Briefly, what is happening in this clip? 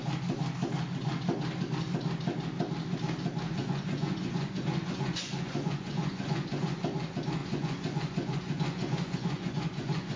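Large stationary diesel engine running steadily, a fast even firing beat.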